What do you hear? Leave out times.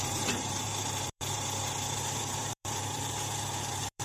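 Straw baling machinery running.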